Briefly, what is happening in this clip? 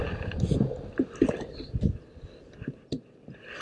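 A freshly landed trout flopping and slapping on wooden dock boards, in irregular wet thumps.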